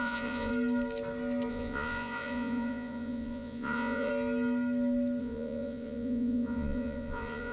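Swinging church bell rung full circle in the Italian 'a distesa' style, its clapper striking afresh about every one to two seconds over a long, humming ring that carries between strokes. A few sharp metallic clinks come right at the start.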